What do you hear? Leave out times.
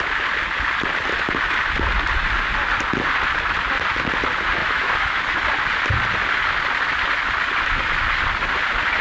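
A steady hiss.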